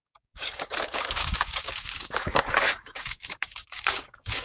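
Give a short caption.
Irregular crackling and rustling of coconut palm fronds and bunches being cut and handled.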